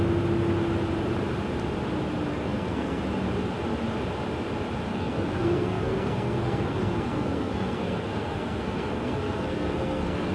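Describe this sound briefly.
Iveco Crossway LE CNG bus's natural-gas engine idling at a standstill.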